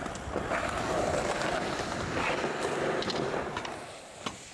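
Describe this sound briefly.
Skateboard wheels rolling on concrete with a steady gritty rumble, broken by a few sharp clacks of a board.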